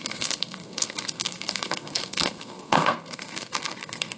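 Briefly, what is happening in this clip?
Thin clear plastic bag crinkling and rustling as it is handled and cut open with scissors, in irregular crackles.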